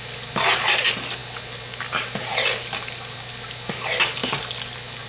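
Metal spoon stirring thick cooked hot-process soap paste in a turkey roaster slow cooker: a few irregular squishing, scraping strokes, about one every second or two.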